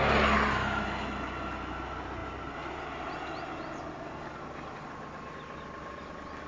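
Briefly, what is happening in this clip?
A motor vehicle passes close by.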